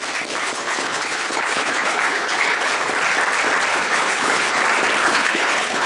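Audience applauding, starting all at once just after the start and keeping up steadily.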